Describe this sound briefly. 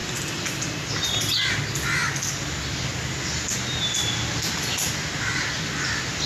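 A few short bird calls.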